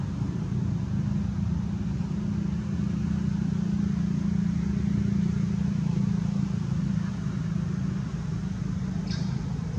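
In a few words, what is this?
engine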